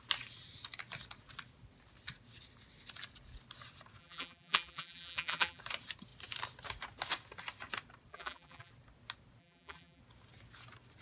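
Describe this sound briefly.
A sheet of origami paper being folded and creased by hand on a wooden tabletop: irregular rustling, crinkling and short scraping strokes as fingers press and run along the folds, with a few brief pauses.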